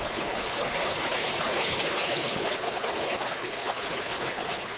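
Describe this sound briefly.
Sea water rushing and churning past the stern of a sailboat under way, with wind on the microphone: a steady wash of noise.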